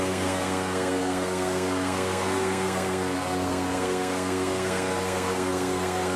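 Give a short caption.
Corrugated cardboard production line machinery running steadily: a constant hum of several steady tones over a noisy mechanical wash.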